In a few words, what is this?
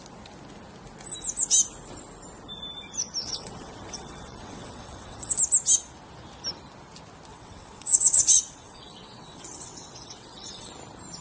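songbird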